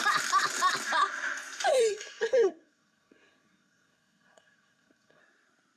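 A loud, rough scraping noise with clicks and knocks, played back from the watched video, with giggling over it. It cuts off about three seconds in, leaving silence.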